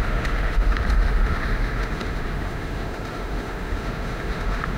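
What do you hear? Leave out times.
Skis sliding and scraping over snow on a downhill run.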